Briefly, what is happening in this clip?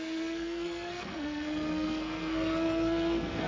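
A racing sports prototype's engine at high revs passes with its pitch falling and fades away.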